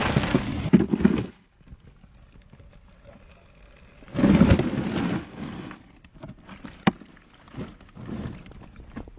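Plastic bag of ice crinkling and shifting inside a cooler, in two louder bursts about one and a half and four and a half seconds in, followed by lighter knocks and rustles as the fish in the cooler are handled.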